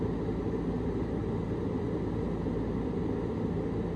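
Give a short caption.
Diesel engines of JCB backhoe loaders running steadily as their hydraulic arms dig.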